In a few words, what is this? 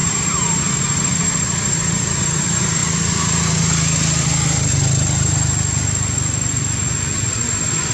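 engine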